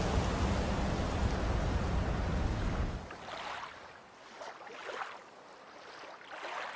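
A steady low outdoor rumble for about three seconds, which cuts off abruptly. Then small waves lap on a shore, swelling and fading softly at irregular intervals.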